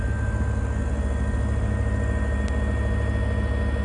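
Gepard self-propelled anti-aircraft gun's engine running steadily: a deep, even rumble with a faint high whine over it.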